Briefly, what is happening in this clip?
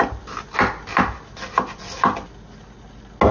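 Kitchen knife chopping onion and bell pepper scraps on a wooden cutting board: quick, irregular knocks in runs with short pauses between.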